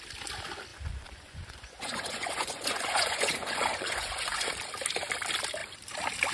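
Clothes being hand-washed in a plastic basin of water: splashing, sloshing and dripping as a cloth is scrubbed and lifted, much louder from about two seconds in.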